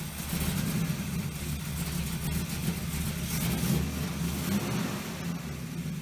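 1970 Chevelle's engine idling steadily, just after being started.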